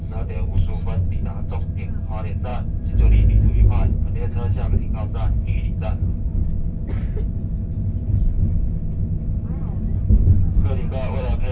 Beinan Township, Taitung County - Taroko Express
Train message broadcasting, Interior of the train, from Taitung Station to Shanli Station, Binaural recordings, Zoom H4n+ Soundman OKM II
Beinan Township, 東46鄉道, 18 January 2014, 11:12